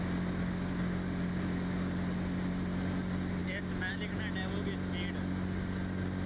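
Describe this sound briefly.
A vehicle engine running steadily with a constant low hum.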